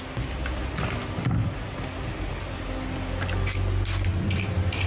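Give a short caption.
Hand vegetable peeler scraping the skin off a raw sweet potato in quick, repeated short strokes.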